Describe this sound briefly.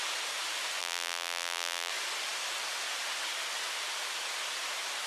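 Hail and rain pelting down in a steady hiss during a thunderstorm.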